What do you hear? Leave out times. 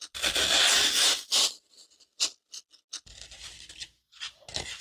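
Garden foam block being cut into pieces, a staticky rasp.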